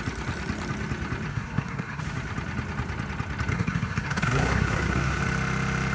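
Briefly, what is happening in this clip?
A used 5-horsepower single-cylinder petrol engine on test, running at idle with an uneven pulsing beat.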